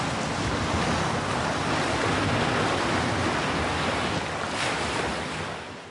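A steady rushing wash of noise like ocean surf, laid under the opening title cards, fading out near the end.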